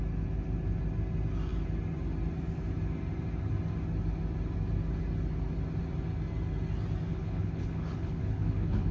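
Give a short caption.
Diesel tractor engines running steadily, heard from inside a tractor cab as a low, even hum.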